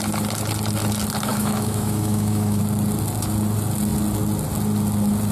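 Tortillas and shredded cheese sizzling and crackling on a hot Blackstone flat-top griddle whose burners are off, with a steady low hum underneath.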